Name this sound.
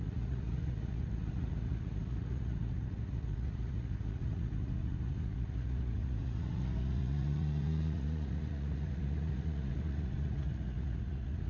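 motorcycle engine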